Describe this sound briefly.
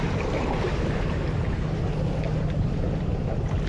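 Steady low rumble of wind on the microphone and ocean surf.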